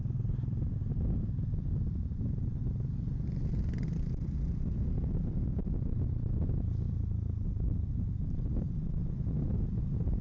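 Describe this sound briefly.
Motorcycle on the move in traffic, heard from a bike-mounted camera: a loud, steady low rumble of wind buffeting the microphone mixed with engine noise, with other motorcycles riding close alongside.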